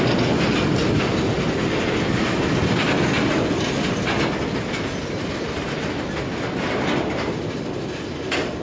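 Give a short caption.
Empty CSX coal hopper cars rolling past, their steel wheels rumbling and clicking on the rails.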